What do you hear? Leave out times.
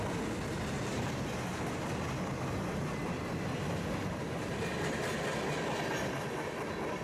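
Freight cars rolling past at speed: steel wheels clattering steadily over the rail joints.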